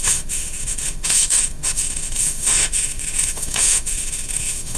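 Small craft scissors cutting paper in a series of short, irregular snips as they work around a circle, with one sharper, louder snip about one and a half seconds in.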